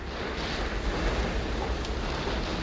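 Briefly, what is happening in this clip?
Heavy rain falling on a moving car's windscreen and roof, with tyre hiss on the flooded road and the windscreen wipers sweeping, heard from inside the cabin.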